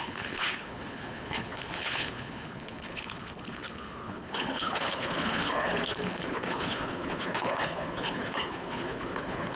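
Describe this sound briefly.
Kitchen knife chopping an onion on a wooden cutting board: irregular sharp knocks of the blade on the board, over a faint steady hum.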